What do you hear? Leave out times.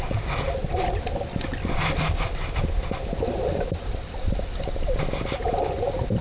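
Underwater sound of sea water heard through a GoPro's waterproof housing: a steady low rumble and gurgling, with many scattered sharp clicks throughout.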